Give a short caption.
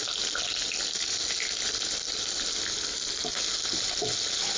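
Sliced onions sizzling steadily in hot oil in a karai.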